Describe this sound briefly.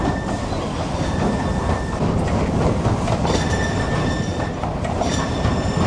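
Sawmill machinery running: conveyors and rollers clattering steadily.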